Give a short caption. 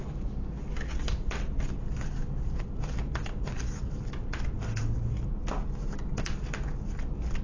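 A deck of oracle cards being shuffled by hand.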